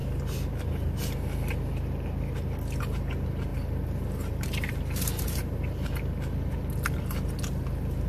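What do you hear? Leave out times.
A man biting into and chewing a loaded sandwich.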